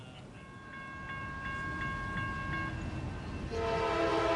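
A bell rings steadily about three times a second. Then, near the end, an approaching train's air horn sounds loud and sustained.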